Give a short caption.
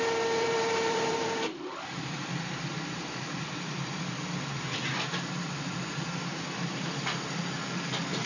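Belt-driven rice sheller powered by a 20 hp electric motor, running steadily under load with a strong hiss and several steady whining tones.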